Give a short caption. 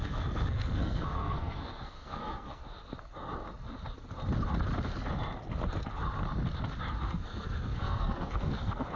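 Mountain bike ridden fast down a rough dirt trail.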